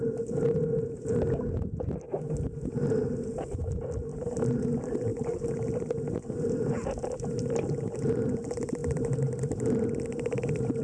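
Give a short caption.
Underwater sound among a pod of spinner dolphins: a steady rush of water noise with the dolphins' scattered clicks and short calls.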